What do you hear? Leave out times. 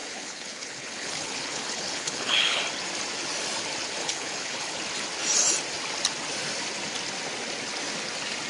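Steady rush of flowing water, like a stream, with a few short clicks and two brief louder sounds over it.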